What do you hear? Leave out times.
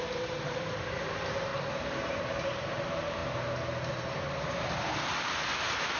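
Jet engine on a golf cart running with a steady rushing noise and a high turbine whistle.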